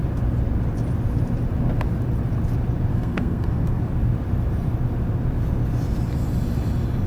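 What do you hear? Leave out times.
Steady low rumble and hum inside the passenger cabin of a 700 series Shinkansen.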